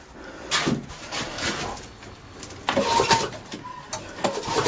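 Ariens two-stage snowblower's recoil starter pulled a few times, turning the engine over without starting it; the engine has good compression.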